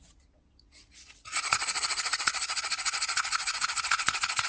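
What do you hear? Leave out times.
Rusty metal pencil sharpener parts being scrubbed in a tub of rust remover: a dense, fast scratching in two long stretches.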